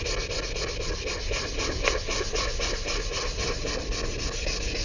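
Wet and dry abrasive paper rubbed by hand along a green-worked ash hammer handle, a steady scratchy rubbing in quick, even strokes, smoothing the roughness left by the draw knife.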